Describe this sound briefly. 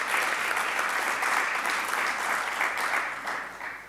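Audience applause.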